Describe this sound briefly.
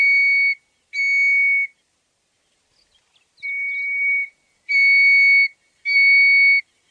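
Whistling heron calling.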